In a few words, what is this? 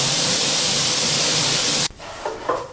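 shower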